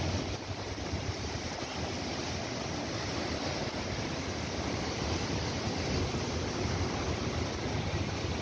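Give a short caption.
Turbulent canal water rushing and churning below a canal fall, a steady loud wash of water noise with a low rumble.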